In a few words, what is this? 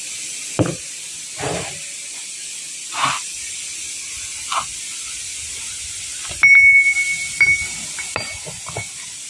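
metal parts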